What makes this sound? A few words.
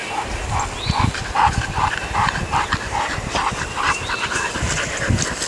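dog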